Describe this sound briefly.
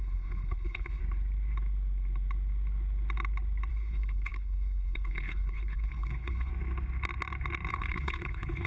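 An ATV engine running steadily as the quad rides over a rough, rutted dirt trail, with scattered knocks and rattles throughout.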